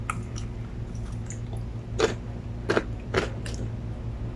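A person chewing a bite of crunchy, breaded, deep-fried boneless chicken. The chewing is faint, with a few short crisp crunches in the second half.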